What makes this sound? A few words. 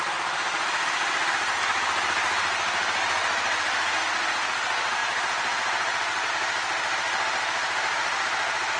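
motorcycle engine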